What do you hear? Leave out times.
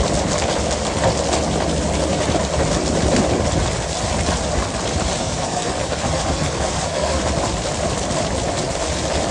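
Working sound of a pole-and-line tuna boat: the engine runs with a steady hiss of sea and spray, over frequent clatter and thuds as skipjack tuna are flipped onto the deck and poles knock.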